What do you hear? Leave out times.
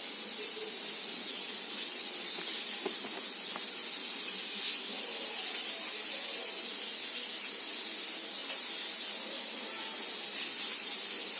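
Paneer tikka skewers sizzling in oil on a hot iron tawa over a gas burner: a steady high hiss.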